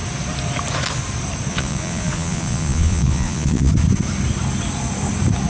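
Outdoor ambience: a steady high-pitched insect drone over a low rumble, with a sharp click near the start and a few soft thumps about two and a half to four seconds in.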